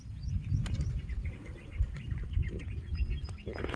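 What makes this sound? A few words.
birds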